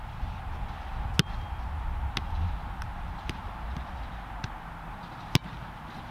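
Soccer ball kicked with a Nike Mercurial Vapor 15 Elite boot about five seconds in, the loudest of a handful of sharp knocks spaced about a second apart. A low wind rumble on the microphone runs underneath.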